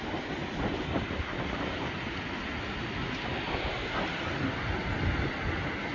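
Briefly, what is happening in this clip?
Gusty wind buffeting the microphone in a constant uneven rumble, over the wash of heavy storm surf breaking on the shore and breakwater.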